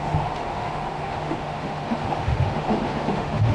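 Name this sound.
ambience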